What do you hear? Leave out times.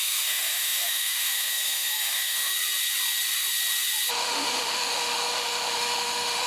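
Mini lathe running with a parting tool cutting into a spinning bar held in its chuck.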